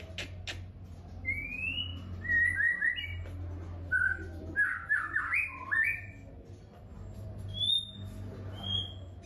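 Caged songbirds calling: a quick run of five sharp chips, then a burst of short whistled notes and slides, and two high, clear whistles near the end.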